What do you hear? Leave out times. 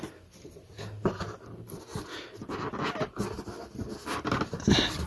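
Small cardboard box being handled and worked at: scraping and rustling of cardboard in short patches.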